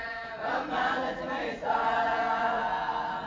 Pashupatinath, Kathmandu, Népal - Chant de femmes